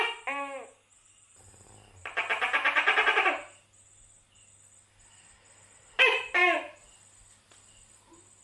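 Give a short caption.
Tokay gecko calling.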